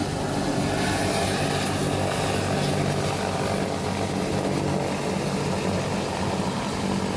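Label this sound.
engine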